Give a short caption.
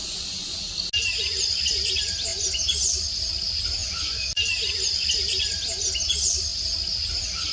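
Outdoor natural ambience of birds calling.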